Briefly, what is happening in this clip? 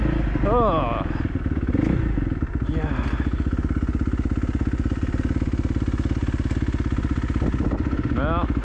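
Dirt bike engine running while it is ridden along a trail.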